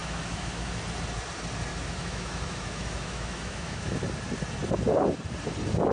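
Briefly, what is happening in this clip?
Ford 460 big-block gas V8 of a 1997 F-Super Duty truck idling steadily with a low drone.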